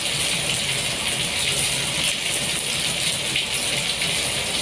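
Steady hiss with a low, even hum beneath it, unchanging throughout.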